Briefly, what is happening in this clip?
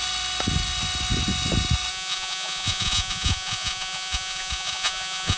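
Radio-controlled Cat 785 haul truck model's electric motors whining steadily.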